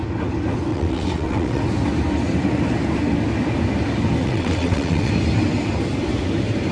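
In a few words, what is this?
passenger train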